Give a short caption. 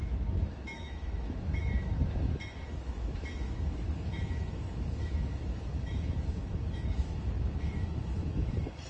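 Freight train rumbling past.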